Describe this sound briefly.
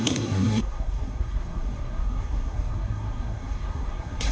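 A metal spoon scrapes and taps flour through a plastic mesh sieve into a plastic mixing bowl over a steady low hum.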